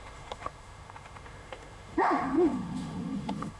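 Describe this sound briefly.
A dog's voice: a sudden loud cry that starts high and drops quickly.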